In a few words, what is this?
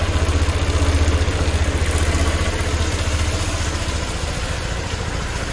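scooter engine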